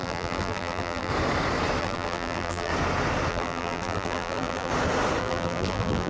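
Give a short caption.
Scania R520's 16-litre V8 diesel engine idling steadily.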